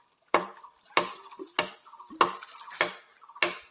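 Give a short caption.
Steady chopping with a blade into a bamboo pole.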